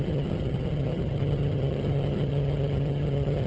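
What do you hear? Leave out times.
Helicopter in flight heard from inside the cabin: a loud, steady drone of engine and rotor that does not change.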